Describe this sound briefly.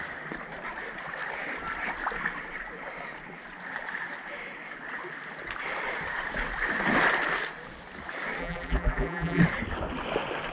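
Small waves lapping and trickling over a pebble shore, a steady wash full of little clicks and splashes.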